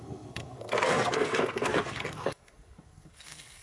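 Water splashing close to the microphone: a loud rush lasting about a second and a half that cuts off suddenly, followed by faint lapping water.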